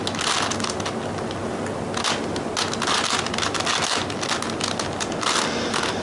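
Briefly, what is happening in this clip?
Plastic 5x5x5 V-Cube puzzle being turned by hand.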